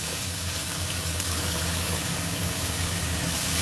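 Wet tomato, green chilli and ginger paste sizzling as it goes into hot oil in a steel kadai and is stirred, the hiss growing brighter near the end. A steady low hum runs underneath.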